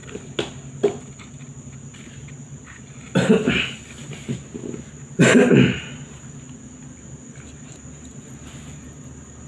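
A person coughs twice, about two seconds apart, the second cough the louder, over a faint steady high-pitched whine.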